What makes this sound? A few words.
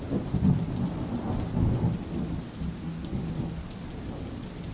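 thunderstorm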